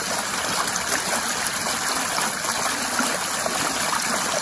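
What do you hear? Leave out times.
Small shallow stream running steadily, water spilling over a low step of rocks and splashing into a shallow pool.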